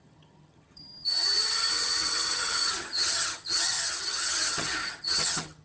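DeWalt cordless drill driving a small screw into a wooden base, with a high motor whine. One long run starts about a second in, then three shorter bursts follow, and it stops shortly before the end.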